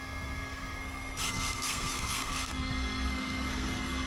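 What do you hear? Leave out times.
Two small battery-powered electric air pumps running together, a steady motor whine, inflating the tubes of a TPU inflatable boat.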